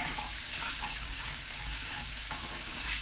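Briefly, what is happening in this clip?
Chopped onion and garlic sizzling in hot oil in a stainless steel pot.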